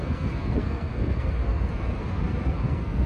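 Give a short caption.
City street traffic: a steady rumble of passing vehicles, with wind on the microphone.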